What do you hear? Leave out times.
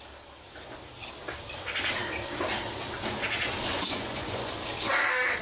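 Scattered light metallic clicks and taps from a pet crow handling a metal tin lid against its cage bars.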